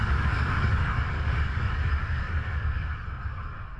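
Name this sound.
wind noise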